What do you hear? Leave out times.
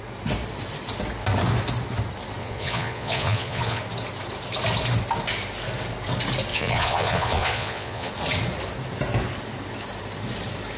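Tap water running into a stainless steel sink while dishes are washed by hand, with several sharp clatters of plates and metal bowls knocking against each other and the sink.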